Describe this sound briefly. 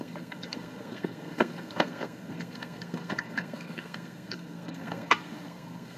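Light, irregular metallic ticks and clicks as the forcing screw of a C-frame ball joint press is spun in by hand against its adapter cups.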